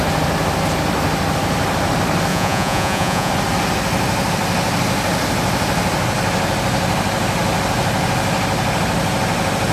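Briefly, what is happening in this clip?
Classic Vespa scooter's two-stroke single-cylinder engine idling steadily.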